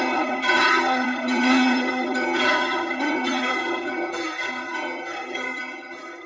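Church bells ringing: overlapping strikes about twice a second over a long, steady hum, fading out toward the end.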